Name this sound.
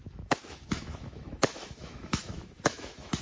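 fireworks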